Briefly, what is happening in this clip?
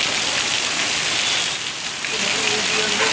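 Heavy rain pouring steadily onto a street and pavement in a downpour.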